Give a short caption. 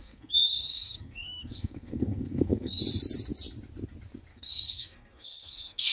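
Common myna nestlings begging for food: a few short, high-pitched calls.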